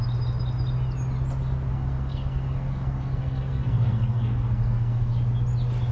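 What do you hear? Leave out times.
Small gasoline engine of a 52-inch commercial walk-behind mower running at a steady speed, a constant low hum, freshly serviced with new oil and filters.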